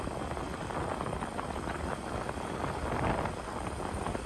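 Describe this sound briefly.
Wind buffeting the microphone.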